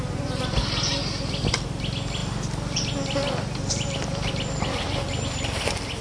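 Insects buzzing steadily, with short high chirps and brief bird calls over it.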